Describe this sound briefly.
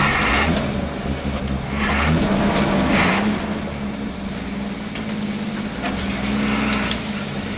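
A 4x4's engine running steadily as the vehicle drives over a rough off-road track, with a constant rumble and scattered knocks and rattles from the bouncing vehicle.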